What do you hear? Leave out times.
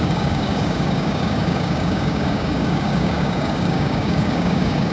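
Scania K360IB coach's rear-mounted diesel engine running steadily as the bus stands in the bay.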